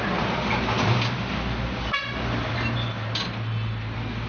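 An engine running steadily with a low hum, with a brief higher-pitched sound about two seconds in and a short click a little later.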